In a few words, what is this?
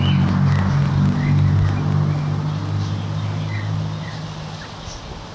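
chicken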